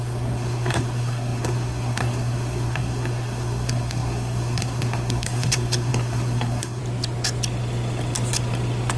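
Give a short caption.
Small, irregular metallic clicks and ticks of a hook pick and tension wrench working the pins of a Medeco Biaxial lock cylinder, with a steady low hum underneath.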